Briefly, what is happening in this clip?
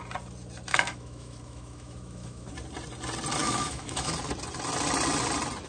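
Industrial sewing machine stitching a jacket lining in several short runs, its motor humming steadily in between.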